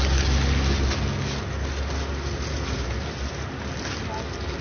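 Clear plastic bag rustling and crinkling as hands handle a packaged item, over a steady low hum.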